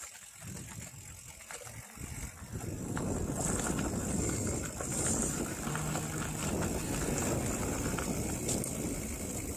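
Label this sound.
bicycle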